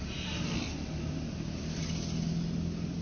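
Engine hum and tyre and road noise of a moving car, heard from inside its cabin: a steady low drone that does not let up.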